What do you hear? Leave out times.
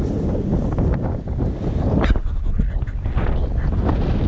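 Wind buffeting the camera microphone: a loud, gusting rumble.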